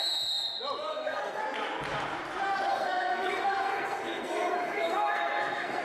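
A high, steady whistle-like signal tone, lasting under a second just after the start, stopping the wrestling action. Spectators and coaches shout and call out across the gym throughout, with echoing voices overlapping.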